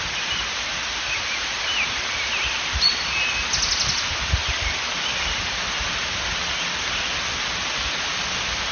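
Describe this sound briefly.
Wet-forest ambience.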